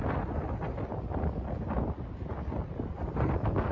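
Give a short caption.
Wind buffeting the microphone: a loud, continuous rushing noise that swells and dips in gusts.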